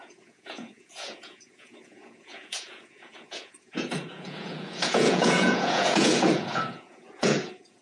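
Home gym equipment being handled: faint scattered knocks, then about four seconds in a few seconds of clatter and scraping with several sharp knocks, and one last knock near the end.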